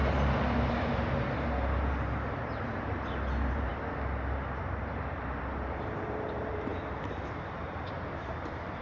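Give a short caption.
Outdoor background noise.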